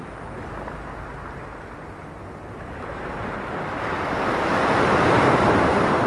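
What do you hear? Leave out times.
Small waves breaking on a cobble beach and washing back, in slow surges that swell and fade.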